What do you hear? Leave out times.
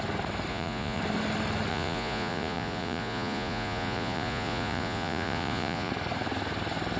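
Airbus EC145 T2 helicopter running steadily on the ground, its twin turboshaft engines and rotors making a constant whine and rush.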